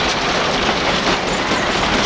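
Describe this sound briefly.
Wooden roller coaster train running along its track, a steady loud rumble and rattle with many small clacks, heard from a seat in the car.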